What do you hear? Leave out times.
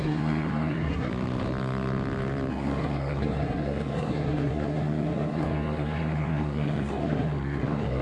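Racing grass kart engine running hard, heard from on board the kart. Its pitch drops and climbs again several times as the kart slows for corners and speeds up along the straights.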